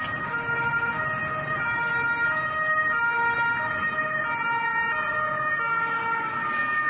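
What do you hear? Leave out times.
Emergency vehicle sirens.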